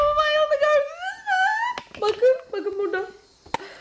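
A long, high-pitched scream of mock fright that rises in pitch about a second in, followed by a few shorter cries. A sharp click comes near the end.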